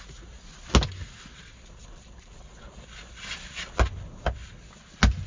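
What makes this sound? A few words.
handling knocks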